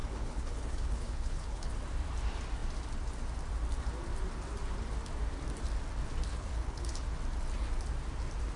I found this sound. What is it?
Soundscapes > Nature
Rainy forest
Field recording of a forest with light rain, cars can be heard in the distance
field-recording, forest, wind